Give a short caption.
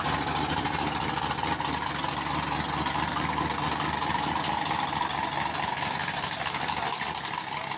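1975 Pontiac Trans Am drag car's V8 running steadily at idle through open headers.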